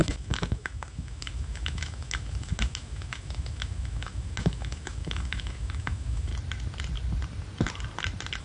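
Light rain: faint, irregular ticks of raindrops falling close by, a few to several a second, some louder than others.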